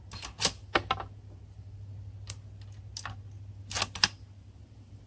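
Bolt of a Savage bolt-action rifle being worked after a shot: sharp metallic clicks in small groups over about four seconds as the bolt is lifted, drawn back to eject the spent .243 Win case and run forward to chamber the next round.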